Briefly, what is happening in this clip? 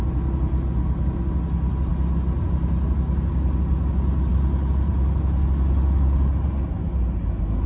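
Semi truck's diesel engine running steadily at highway speed, heard from inside the cab with road noise.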